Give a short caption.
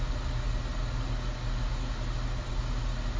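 A steady low rumbling hum of ambient background noise, even and unchanging throughout.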